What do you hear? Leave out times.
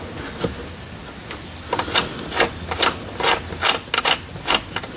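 Hand ratchet clicking in three long runs of quick, even clicks, driving in the top-mount bolts of a rear strut.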